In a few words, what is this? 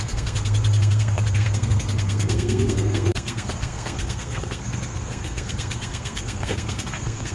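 insects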